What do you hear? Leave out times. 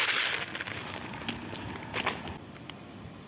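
A cat-food container being shaken, with a fast, continuous rattle, to call cats to be fed.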